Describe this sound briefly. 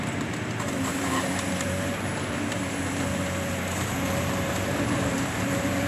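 Caterpillar high-reach demolition excavator working under load: diesel engine and hydraulic pump running steadily, with a whine whose pitch steps up and down as the hydraulics are worked.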